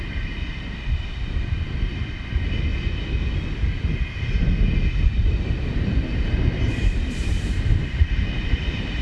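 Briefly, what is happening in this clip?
An ICE 1 (Class 401) high-speed train rolls past at low speed.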